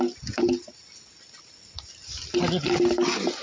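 Short bursts of people's voices with no clear words: two brief ones near the start, then a longer run about two and a half seconds in.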